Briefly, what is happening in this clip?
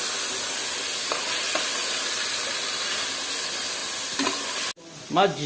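Chicken pieces sautéing with garlic and onion in hot oil in a pot, sizzling steadily while stirred with a metal spoon that scrapes and taps the pot a few times.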